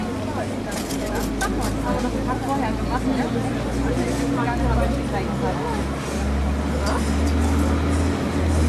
Sternplatz Coffee Store, Bayreuth, Deutschland - Sternplatz Coffee Store
Sternplatz - Coffee Store